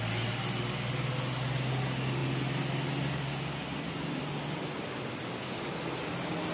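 An engine running at a steady idle with a low hum that eases about halfway through, over a steady rushing background noise.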